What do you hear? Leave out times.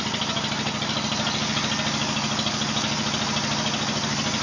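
Sawmill band saw running steadily and cutting through a log as it is pushed along the carriage.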